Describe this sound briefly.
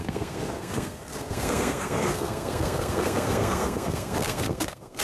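Wind buffeting the microphone, uneven and gusty, with a few brief clicks late on.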